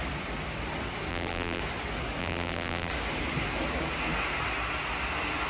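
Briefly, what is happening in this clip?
WashTec SoftCare Bravo rollover car wash spraying water over a car: a steady rushing hiss of water jets.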